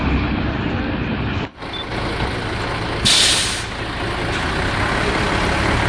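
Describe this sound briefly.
Diesel engine of a Mercedes-Benz Citaro city bus idling steadily at a stop.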